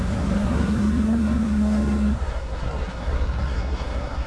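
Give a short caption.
Heavy truck's diesel engine heard from inside the cab while it drives at road speed.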